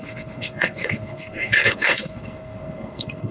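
Cardboard trading card being slid into a rigid plastic top loader: a run of short scraping rubs and clicks, the loudest rub about one and a half seconds in, then only light handling ticks. A faint steady hum lies underneath.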